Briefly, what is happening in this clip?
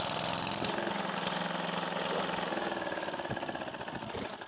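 A small engine running with a rapid, even pulsing beat.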